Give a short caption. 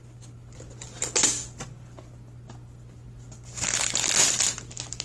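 Packaging on a toy case being crinkled and torn open by hand.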